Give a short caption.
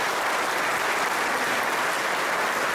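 Audience applauding, a dense, steady clapping with the performers on stage joining in.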